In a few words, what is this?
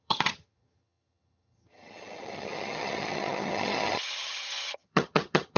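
hammer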